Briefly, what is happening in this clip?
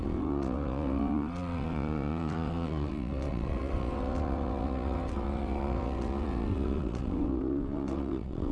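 Honda CRF250 dirt bike's four-stroke single-cylinder engine running under load, revving up and down over and over.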